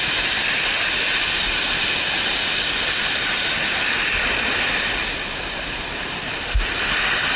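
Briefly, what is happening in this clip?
Waves breaking and washing in shallow surf, the rush swelling and easing several times.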